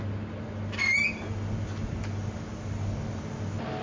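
Steady low machinery hum, with a short high squeaky chirp about a second in. Near the end the hum gives way to a different steady room hum.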